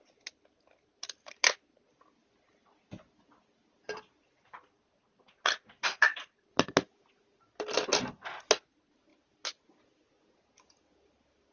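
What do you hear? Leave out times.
Handling sounds of a Canon EF 35mm f/1.4L lens being unpacked and fitted to a DSLR: scattered clicks, taps and short crinkly rustles.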